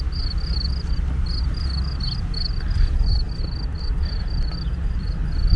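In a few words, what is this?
cricket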